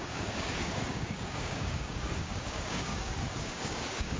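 Gulf of Mexico surf breaking and washing through shallow water, with heavy wind buffeting on the microphone.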